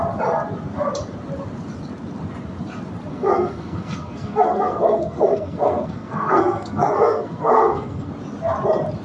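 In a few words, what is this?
dog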